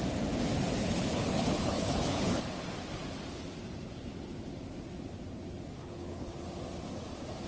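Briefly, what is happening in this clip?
Ocean surf, a steady rushing noise of waves.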